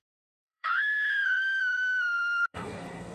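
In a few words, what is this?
scream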